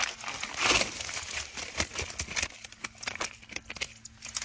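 A bag of freshly caught tilapia being handled: rustling with a run of irregular slaps and knocks as the fish shift against the bag, loudest about a second in.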